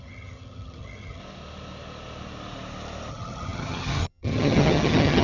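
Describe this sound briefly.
A motor scooter approaching, its engine hum growing steadily louder.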